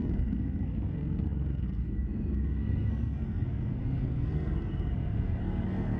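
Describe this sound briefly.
A long column of motorcycles passing one after another, a steady mass of engine noise.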